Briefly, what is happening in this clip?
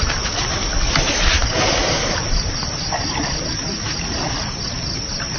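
Steady, high-pitched chorus of insects such as crickets or cicadas, with a fine rapid pulsing, sounding throughout.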